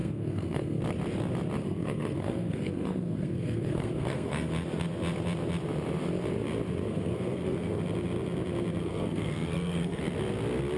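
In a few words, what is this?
ATV engine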